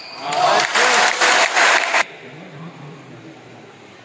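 Spectators clapping and shouting in a burst of about a second and a half after a point is won, cutting off abruptly, followed by low talk.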